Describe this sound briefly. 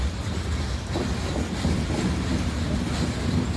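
Loaded stone hopper cars of a freight train rolling past.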